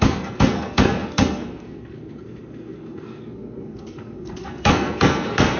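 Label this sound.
power hammer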